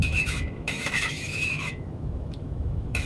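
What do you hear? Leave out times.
Metal cutlery scraping and stirring inside a metal camp mug, in repeated bursts with a ringing metallic clink. A low wind rumble runs underneath.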